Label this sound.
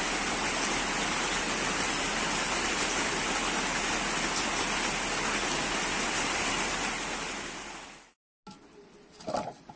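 rain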